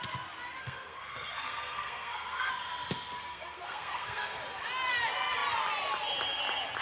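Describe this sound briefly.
Volleyball play on a hardwood gym court: a volleyball being hit and bouncing on the floor, short high squeaks from athletic shoes, and voices of players and spectators throughout, in a large hall.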